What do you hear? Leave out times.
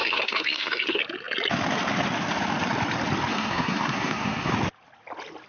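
Water trickling and splashing off a rock into a river.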